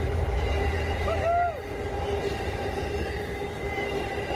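A train passing close by on the main line: a heavy low rumble that eases off about one and a half seconds in, under steady high whining tones that run on throughout. A brief rising-and-falling tone sounds once, just before the rumble eases.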